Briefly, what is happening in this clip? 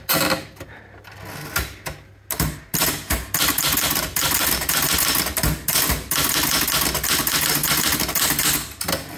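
Erika model 30 manual portable typewriter being typed on.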